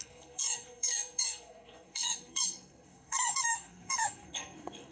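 A rubber squeaky ball squeaking as a dog bites and chews on it: about nine short squeaks in small clusters.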